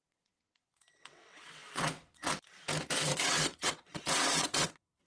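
Cordless drill driving a wood screw through a toggle clamp's metal base plate into a board, its motor starting slowly about a second in, then running in a series of short trigger bursts. It stops just before the end, followed by a short click.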